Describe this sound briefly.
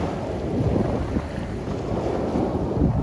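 Small waves washing in over a coral-gravel beach, with wind buffeting the microphone in a steady low rumble.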